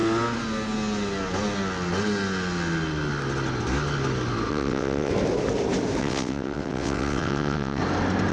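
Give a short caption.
Yamaha DT125X 125cc two-stroke single-cylinder engine with an Arrow exhaust, heard from on the bike.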